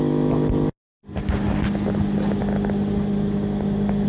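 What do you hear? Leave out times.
Frigidaire side-by-side refrigerator running with a steady hum made of several tones, with a few scattered clicks and knocks.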